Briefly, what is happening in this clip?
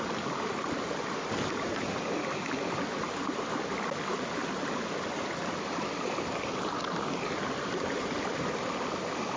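Rocky stream rushing steadily.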